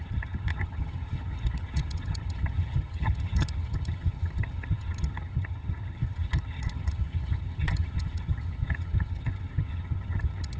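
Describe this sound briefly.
Mountain bike riding a dirt trail, heard through a chest-mounted GoPro in its housing.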